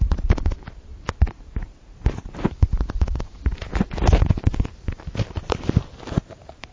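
Irregular, quick clicks and taps of typing on a smartphone's touchscreen keyboard.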